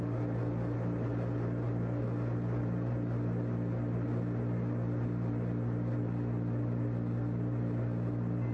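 Steady electrical hum with a hiss over it, from an Apollo mission radio recording with no one talking.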